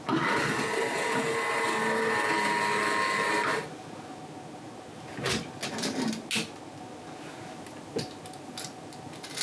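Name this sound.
Lego motor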